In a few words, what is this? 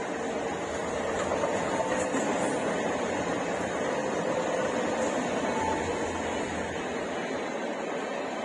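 train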